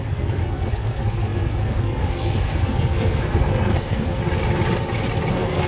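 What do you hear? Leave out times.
Diesel locomotive hauling a passenger train, its engine rumbling steadily and growing louder as it draws near and passes.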